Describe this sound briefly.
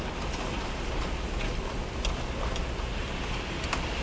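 Car driving slowly on slushy, snow-covered streets, heard from inside the cabin: a steady low engine and road rumble with tyre hiss, and scattered light clicks.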